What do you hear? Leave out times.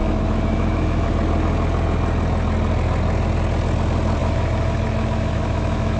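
A John Deere farm tractor's engine idling steadily.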